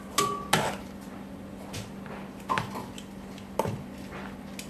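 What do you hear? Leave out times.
Metal kitchen tongs clicking and clinking against a plastic tub and bowls while chicken pieces are dredged in flour. Irregular, scattered clicks, some ringing briefly.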